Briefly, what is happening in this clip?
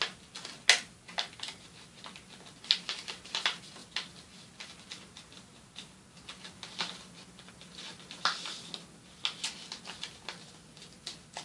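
A sheet of origami paper being folded and creased by hand: irregular crisp crackles and clicks as the paper is bent and the folds pressed flat.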